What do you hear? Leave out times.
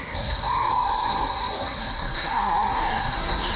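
Forest ambience at dusk.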